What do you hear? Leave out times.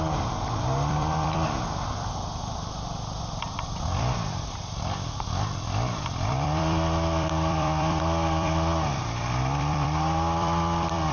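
A small engine idling.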